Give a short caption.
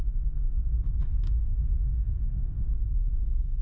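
Suzuki Swift Sport ZC32S's 1.6-litre M16A four-cylinder engine and road rumble heard from inside the cabin as the car drives at low speed.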